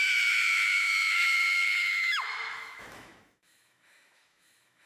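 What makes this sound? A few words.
scream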